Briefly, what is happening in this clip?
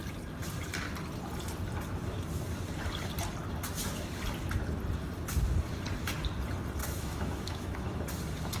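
Water dripping and trickling: scattered small drips over a steady low rumble.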